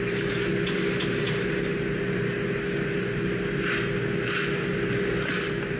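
Steady mechanical hum inside a car, with a few brief rustling noises about four seconds in.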